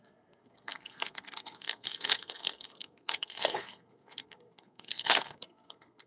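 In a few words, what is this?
card pack wrapper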